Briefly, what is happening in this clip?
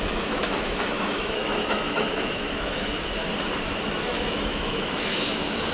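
Alstom-built R160A New York City subway train running along the track.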